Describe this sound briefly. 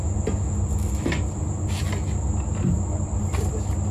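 Crickets trilling steadily over a low hum, with a few scattered knocks as tire tools strike the tire and rim during a manual tire mount.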